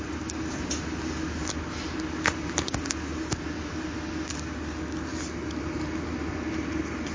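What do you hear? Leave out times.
Irizar ie tram electric bus standing at a stop, giving a steady low hum, with scattered short sharp clicks.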